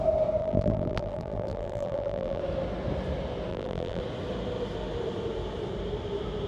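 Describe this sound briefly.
R151 metro train pulling in along the platform. Its motor whine falls steadily in pitch as it slows, over the rumble of wheels on rail.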